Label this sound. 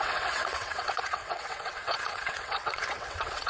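skis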